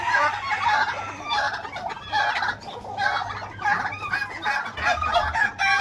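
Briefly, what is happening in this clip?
A flock of domestic chickens clucking without pause, with roosters crowing among the many overlapping calls.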